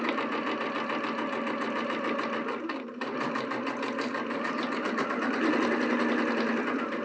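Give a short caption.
Janome Horizon Memory Craft 9400QCP computerized sewing machine running steadily at its medium speed setting, sewing a straight stitch through heavy denim.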